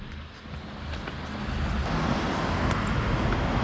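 Road traffic noise from passing cars, with a deep uneven low rumble underneath, starting suddenly and building in level over the first two seconds.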